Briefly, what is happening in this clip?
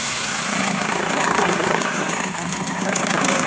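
MQ-8B Fire Scout unmanned helicopter running on a ship's flight deck: steady turbine and rotor noise with a thin high whine.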